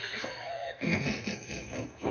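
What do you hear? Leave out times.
A person laughing: one long breathy stretch.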